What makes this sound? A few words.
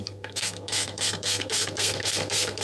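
spray bottle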